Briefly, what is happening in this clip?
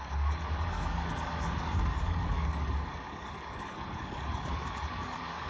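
Diesel engine of a JR KiHa 47 railcar idling steadily.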